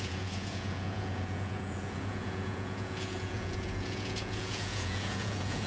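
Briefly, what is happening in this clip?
Demolition excavator at work.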